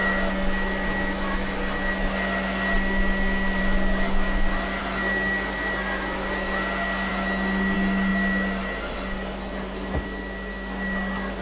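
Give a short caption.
Lefant F1 robot vacuum cleaner running on carpet.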